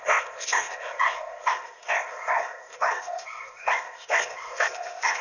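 A dog barking steadily and repeatedly, about two barks a second.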